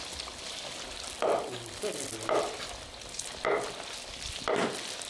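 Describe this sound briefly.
Pork fat sizzling as it renders into lard in a wok.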